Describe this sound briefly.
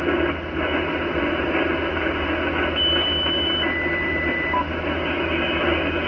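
Icom IC-756PRO HF transceiver receiving on lower sideband while being tuned down the 40-metre band: steady static and band noise.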